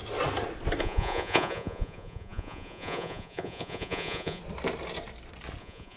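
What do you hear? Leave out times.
Snow-like chunks of half-thawed ice and frost being scraped and pulled by hand out of a vintage Sears Coldspot refrigerator's freezer compartment.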